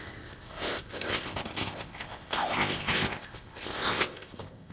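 Brown paper wrapping crinkling and rustling as it is pulled off a book by hand, in three or four bursts.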